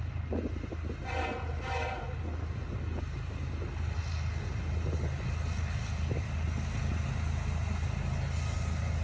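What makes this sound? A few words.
train horn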